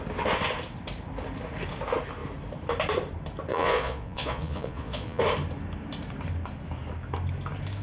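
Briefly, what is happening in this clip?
A dog nosing and pushing a plastic bottle treat toy with kibble inside across a hard floor: irregular clicks, knocks and rattles.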